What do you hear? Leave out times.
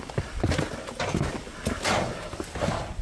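Hikers' footsteps on metal stair treads and rock, a run of sharp, irregular clacks.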